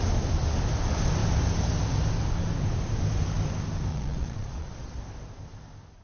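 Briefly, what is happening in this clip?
Honda S660 with the top off, driven at highway speed.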